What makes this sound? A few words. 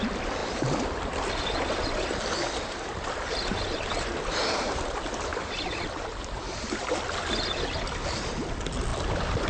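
waves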